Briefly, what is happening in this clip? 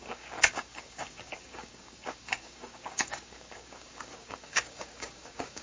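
A person chewing a mouthful of steamed pumpkin-leaf rice wrap close to the microphone: faint, irregular wet chewing clicks and smacks.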